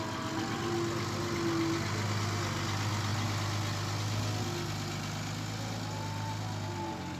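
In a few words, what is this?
dump truck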